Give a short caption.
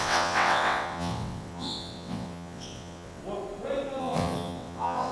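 Basketball bouncing on a wooden gym floor a few times as the shooter readies a free throw, the knocks echoing in a large hall, with voices calling out.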